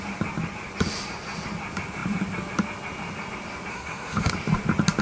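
Indoor room tone with a steady low hum, broken by scattered light clicks and taps that cluster near the end.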